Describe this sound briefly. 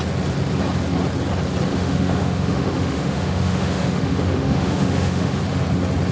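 A boat's engine running steadily as a low, even hum, under the rush of water and wind buffeting the microphone.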